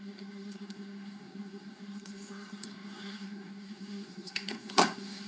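Wooden toothpick scraping and picking lint out of the gaps between the scales and tools of a Victorinox Picknicker pocket knife: faint scratching and small ticks over a steady low hum. About four and a half seconds in, a few light clicks and then one sharp knock as the knife is set down on the work surface.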